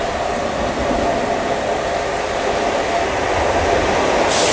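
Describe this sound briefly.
Class 395 Javelin electric multiple unit running in alongside the platform and slowing.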